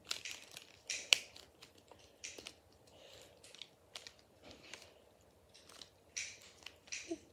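A 1x3x3 plastic puzzle cube being turned by hand: irregular short clicks and scrapes as its layers are twisted.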